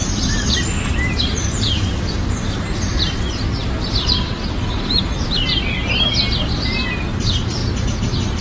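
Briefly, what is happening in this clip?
Small birds chirping and twittering in a field, many short high calls scattered throughout, over a steady low background rumble.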